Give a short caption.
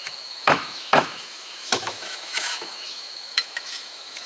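Irregular sharp wooden knocks and taps, some single and some in quick clusters, over a steady high-pitched drone typical of insects.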